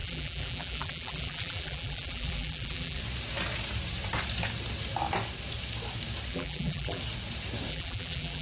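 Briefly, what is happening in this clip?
Two steaks frying in butter with garlic in a non-stick pan, sizzling steadily, with scattered pops and spits of hot fat.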